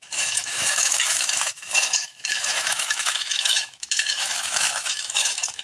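Crisp fried potato chips being crushed by hand, crackling as the fragments rattle into a steel bowl. It comes in about four spells of crunching with short breaks between them.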